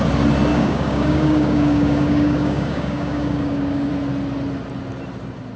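Engine of a truck-mounted water-well drilling rig running steadily, a continuous engine noise with a steady low hum through it, easing off slightly near the end.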